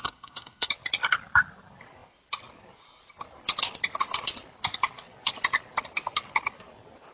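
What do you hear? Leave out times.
Typing on a computer keyboard: two runs of quick key clicks.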